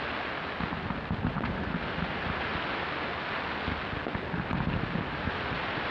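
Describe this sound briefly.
Aerial fireworks display: frequent sharp bangs over a continuous hissing crackle.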